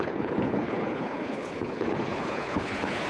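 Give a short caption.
Aerial fireworks heard from a distance: a rapid, near-continuous run of bangs over a rumbling wash.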